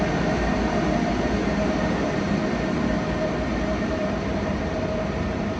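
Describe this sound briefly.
A DB class 411 ICE-T tilting electric multiple unit standing at the platform, humming steadily: a broad rush with a few held tones that neither rise nor fall.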